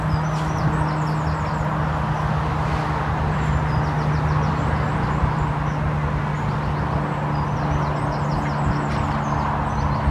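Birds singing in repeated runs of quick high chirps over a steady low hum and a constant rushing background noise.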